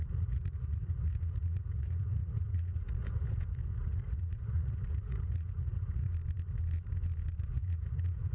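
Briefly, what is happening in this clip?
Steady, loud wind buffeting the microphone of a handlebar-mounted action camera on a road bike riding along an asphalt road, mixed with tyre rumble.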